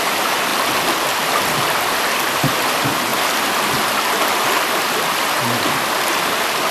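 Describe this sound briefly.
A river flowing over a gravel bed: a steady rushing hiss of water that stays constant throughout.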